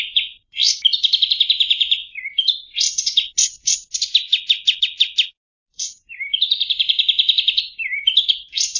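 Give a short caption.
Bird-lure recording of kapas tembak birds calling.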